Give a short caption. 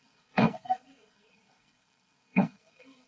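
A series of sharp knocks or thumps.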